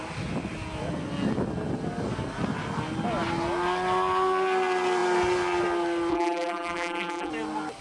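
Radio-controlled model airplane's engine heard in flight, building to loud about three and a half seconds in with a steady whine whose pitch rises slightly and then sinks as the plane passes. Voices are heard faintly in the first half.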